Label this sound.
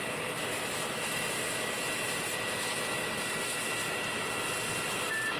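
fire engine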